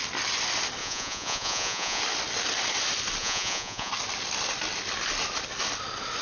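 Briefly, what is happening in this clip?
Rustling and crinkling of speaker packaging being handled by hand during unboxing, uneven throughout.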